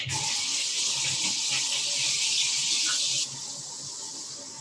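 Faucet running into a sink for hand washing, a steady rush of water; about three and a half seconds in the flow drops to a softer, quieter stream.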